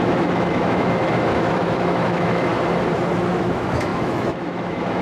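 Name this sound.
subway train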